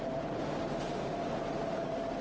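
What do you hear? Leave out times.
Steady mechanical hum of the inclined-railway station's machinery: an even rushing hiss under one constant mid-pitched tone, with a couple of faint ticks.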